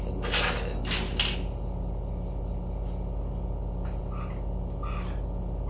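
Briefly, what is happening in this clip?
Plastic Lego bricks being handled and pressed together, with a few short rustling clatters over a steady low electrical hum.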